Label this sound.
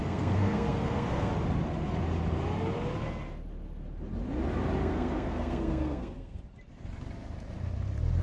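car engine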